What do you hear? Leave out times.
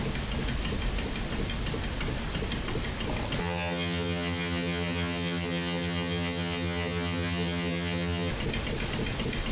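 Model flame-licker (vacuum) hot-air engine running: a faint, fast, even ticking.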